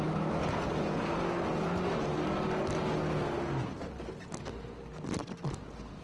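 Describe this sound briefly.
Off-road 4x4 vehicle's engine pulling hard under load.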